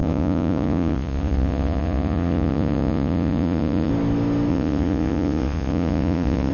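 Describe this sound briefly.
Onboard sound of a Ducati-engined classic racing sidecar accelerating hard, its engine pitch climbing through the gears with three quick upshifts.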